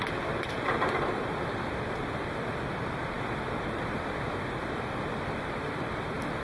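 Steady background noise of a snooker hall, with a few light clicks and one short knock about half a second in.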